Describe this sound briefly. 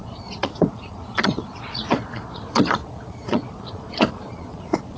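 Rowboat on a lake.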